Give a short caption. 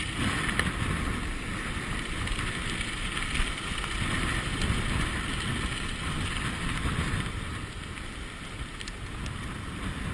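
Mountain bike riding over gravel and dirt, heard through an action camera: tyres rolling, the bike rattling, and wind on the microphone.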